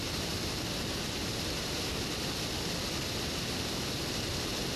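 Waterfall pouring down a rocky cascade: a steady rush of water.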